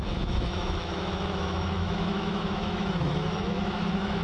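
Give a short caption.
Wind rushing over the microphone.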